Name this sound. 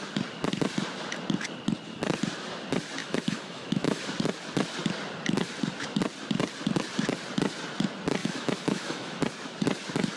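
fireworks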